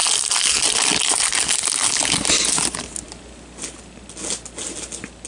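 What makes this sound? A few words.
card pack wrapper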